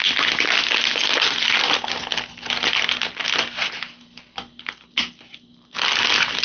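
Plastic vacuum-sealed meat packaging crinkling and rustling as it is pulled open and the skirt steak slid out, in irregular bursts with a short pause before a last burst of crinkling near the end.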